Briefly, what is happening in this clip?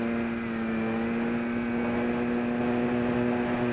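Wind rushing over the microphone of an RC glider's wing-mounted keychain camera.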